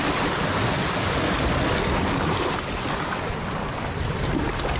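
Sea surf washing steadily against shoreline rocks, with wind buffeting the microphone.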